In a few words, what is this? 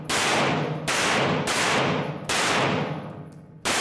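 pistol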